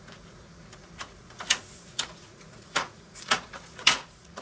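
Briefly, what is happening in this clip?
The plastic front grille panel of a GE ADEL20LYQ1 dehumidifier being fitted back onto its plastic housing by hand.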